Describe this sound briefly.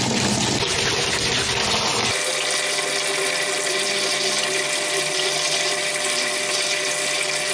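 Water running from a plastic wall tap into a plastic pail.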